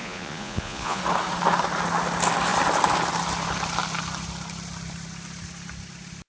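A passing car, its engine and tyre rush swelling to a peak and fading away over a steady low hum. The sound cuts off abruptly near the end.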